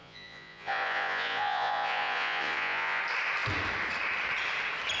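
Table tennis rally: a few light ticks of the ball off bats and table, with short shoe squeaks on the court floor. About a second in, a louder, steady rushing noise starts suddenly and carries on, with a dull thud near the end.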